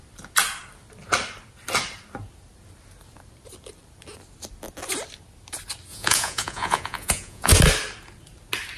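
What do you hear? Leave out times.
Slime being squeezed and pressed by hand and pulled out of plastic containers: scattered sticky clicks and crackles.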